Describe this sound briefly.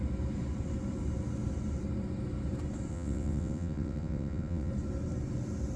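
A steady low mechanical rumble with a constant hum.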